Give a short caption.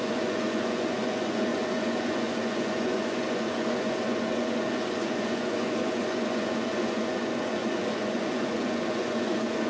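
Film projector running: a steady mechanical whir with a constant hum tone, unchanging throughout, the sound of silent home-movie film being played back.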